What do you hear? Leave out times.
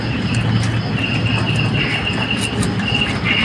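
Crickets chirping in repeated trains of short high pulses, over a low hum that comes and goes and a few faint scattered clicks.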